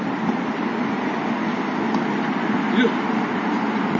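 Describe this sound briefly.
A football kicked on an artificial pitch.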